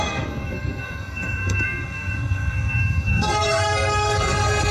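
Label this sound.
train horn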